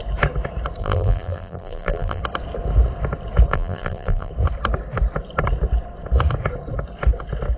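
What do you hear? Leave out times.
Wind buffeting the microphone of a deck-mounted camera on a moving kayak, as a steady low rumble, with small choppy waves slapping and splashing irregularly against the hull.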